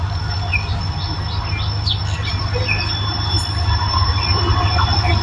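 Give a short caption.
Birds chirping in short repeated calls, over a low rumble that grows steadily louder as an EMD WDP4D diesel locomotive approaches.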